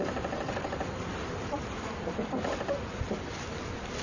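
Chickens clucking softly: a few short calls near the start and another pair about two seconds in, over faint high ticking.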